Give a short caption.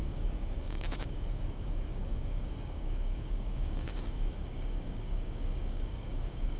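Katydid calling.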